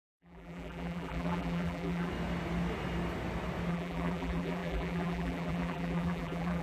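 A brief dropout to silence under half a second in, then a steady drone with a wavering low hum and rumble from a train's diesel locomotive running.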